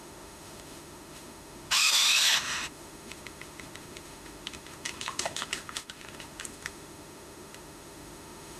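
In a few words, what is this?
food preparation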